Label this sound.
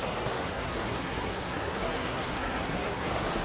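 waterfall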